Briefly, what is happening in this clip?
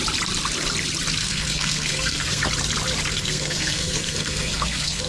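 Water running and trickling steadily onto wet concrete.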